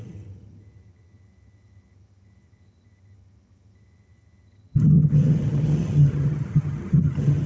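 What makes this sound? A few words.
microphone handling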